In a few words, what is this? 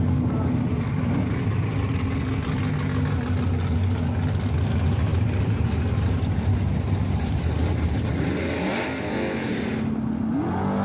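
car engine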